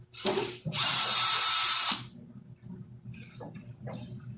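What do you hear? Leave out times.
Power drill-driver unscrewing the screws of an amplifier's cover: two short runs of the motor.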